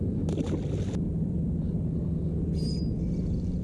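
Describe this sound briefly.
Steady low rumble of wind and water around an open fishing boat.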